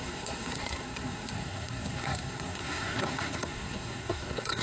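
A handful of faint, scattered metallic clicks from hand tools and hardware as nuts are tightened on a metal mounting bracket; the sharpest click comes a little past three seconds in.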